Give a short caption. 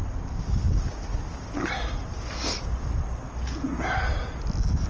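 Handling noise and water disturbance as a landing net holding a pike is lowered into canal water to release the fish.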